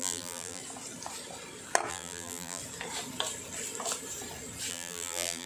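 Wooden spatula stirring and scraping chopped tomatoes and onions around a kadai, with scattered light knocks against the pan and one sharper knock a little over one and a half seconds in.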